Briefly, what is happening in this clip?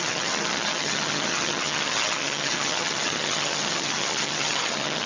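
Sea surf breaking and washing in the shallows of a sandy beach, a steady rush of waves.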